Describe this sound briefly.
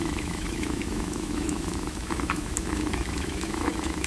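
Red British Shorthair cats purring steadily while a five-week-old kitten nurses from its mother, with faint scattered small clicks from the suckling and grooming.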